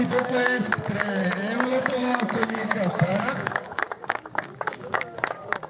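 Scattered audience clapping, sharp irregular claps all through, under a voice holding drawn-out, gliding notes that stops about halfway through.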